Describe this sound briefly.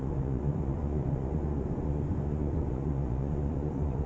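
Steady cabin noise of an airliner in flight: engine and rushing-air noise heard from inside the passenger cabin, a low, even rush with no change in level.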